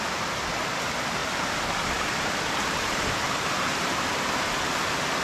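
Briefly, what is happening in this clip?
Shallow, fast river rushing over rocks and boulders: a steady rush of white water.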